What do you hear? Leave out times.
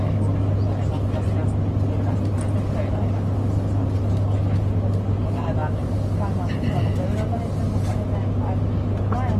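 Cabin noise inside a moving passenger train: a steady low hum over a constant rumble of running gear, with indistinct voices faintly in the background.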